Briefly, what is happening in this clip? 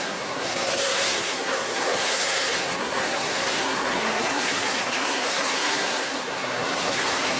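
Intermodal freight train of double-stacked containers and trailers passing close by at speed: a loud, steady rumble and rattle of the cars, with wheels clicking over rail joints and a steady high-pitched wheel squeal.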